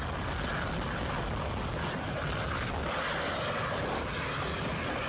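Steady, loud rumble of a vehicle driving at highway speed, road and wind noise heard from inside the cab.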